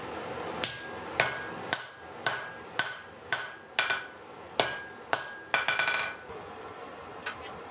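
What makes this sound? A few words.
anvil hammering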